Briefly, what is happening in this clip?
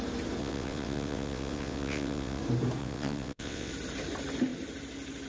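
Engines of firewood machinery running steadily, the sound changing abruptly a few times, with a handful of short knocks of logs and wood.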